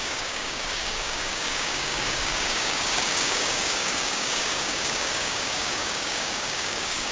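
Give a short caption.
Wind rushing through a dense stand of reeds: a steady rustling hiss that swells in gusts a few times.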